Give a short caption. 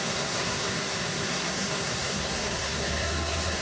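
Steady rushing noise at an even level, with a low hum under it.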